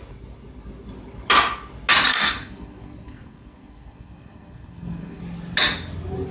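Small glass bowls knocking and clinking against plates as they are set down and picked up: one knock, then two close together about two seconds in, and another near the end.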